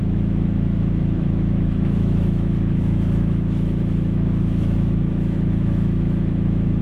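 Loud, steady mechanical hum with a low engine-like drone that holds at one pitch and level throughout, from machinery running in a food trailer.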